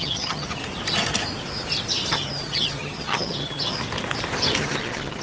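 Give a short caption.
Small garden birds chirping and twittering busily and continuously, with a few sharp clicks or knocks now and then.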